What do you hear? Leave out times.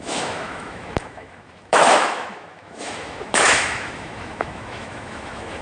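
A pump-action shotgun fires one shell.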